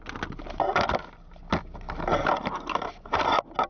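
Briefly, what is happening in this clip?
Handling noise from a camera being fitted and adjusted by hand, right at the microphone.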